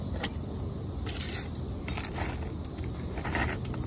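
Light metallic clicks and rattles of a steel tape measure being picked up and its blade pulled out across the shingles.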